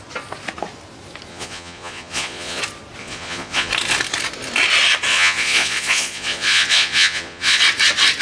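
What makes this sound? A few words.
sandpaper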